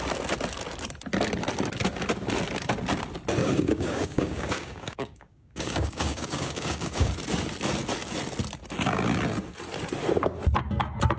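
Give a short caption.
Plastic snack packaging, potato chip bags, crinkling and rustling as they are handled.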